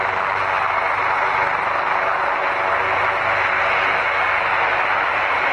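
Jet airliner engines running, a loud, steady rushing noise with a faint whine in it.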